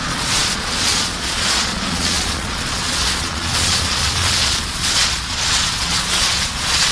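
Footsteps crunching through deep dry fallen leaves at a walking pace, about two crunches a second, over a low steady rumble.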